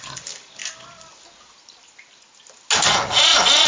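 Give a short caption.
Small clicks and knocks of handling.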